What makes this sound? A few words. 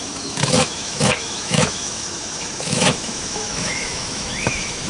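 knife chopping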